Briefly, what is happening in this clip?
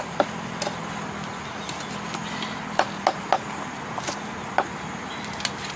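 Cleaver chopping small plucked birds on a round wooden chopping block.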